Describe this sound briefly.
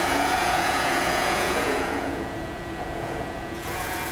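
Spyder II direct-to-screen inkjet imager running a bi-directional print.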